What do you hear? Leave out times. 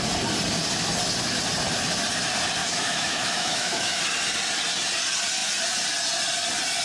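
LNER A4 Pacific steam locomotive Bittern passing at close range with a steady hiss of steam, its wheels rolling on the rails.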